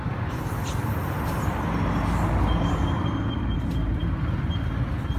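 A motor vehicle's engine running, a steady low hum that grows a little louder toward the middle and then eases. A thin, steady high tone joins about halfway through.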